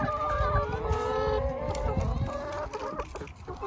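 A flock of hens clucking and trilling, many drawn-out calls overlapping.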